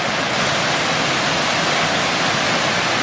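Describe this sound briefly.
Albion Falls, a stepped cascade waterfall, rushing steadily: a dense, even hiss of water spilling over the rock ledges.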